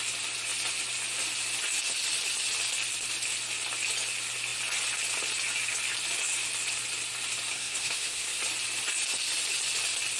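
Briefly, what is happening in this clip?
Food sizzling in a hot pan: a steady frying hiss with fine crackling and a few louder pops.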